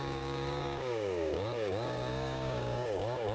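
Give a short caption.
Petrol chainsaw cutting through firewood logs, its engine pitch wavering up and down under load.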